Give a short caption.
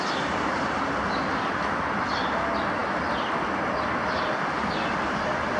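Steady hum of distant traffic.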